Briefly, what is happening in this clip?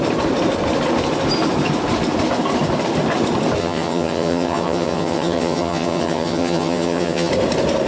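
Ridable scale train running along its track, heard from aboard: a steady rattling rumble of the wheels and cars on the rails, unbroken throughout.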